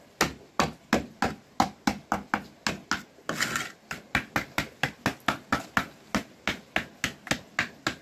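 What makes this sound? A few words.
knocking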